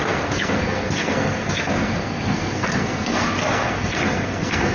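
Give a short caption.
Automatic corrugated carton partition assembly machine running.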